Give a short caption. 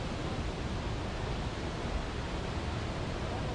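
Iguazu Falls' waterfalls pouring, a steady rush of falling water with no breaks.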